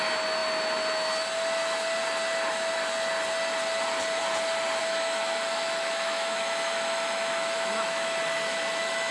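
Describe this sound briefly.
Vax Spotwash carpet and upholstery spot cleaner running, its suction motor giving a steady drone with a high whine as the hand tool draws the cleaning solution back out of the sofa fabric.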